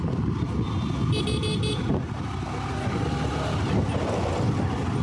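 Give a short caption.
Steady road and wind noise from a Honda SP125 motorcycle riding in highway traffic, with brief vehicle horn toots sounding several times.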